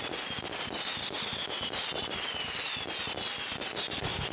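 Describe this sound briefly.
Fireworks display at close range.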